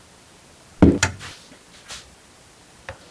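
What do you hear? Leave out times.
Typing on a NuPhy Air75 low-profile mechanical keyboard with Gateron brown switches: five quick runs of rapid keystrokes with short pauses between them.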